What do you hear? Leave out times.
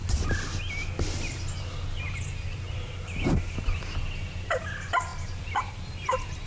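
Wild turkeys calling: scattered faint calls.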